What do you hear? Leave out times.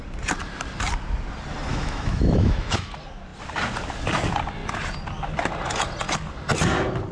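Toy blaster shots, sharp pops and clicks at irregular intervals, over the rustle of a player moving and handling a blaster.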